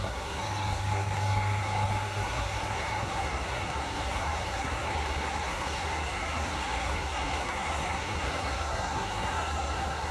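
Electric heat gun running steadily, its fan blowing hot air with a constant whir and a faint steady hum, used to force-dry a coil of clay that is too wet.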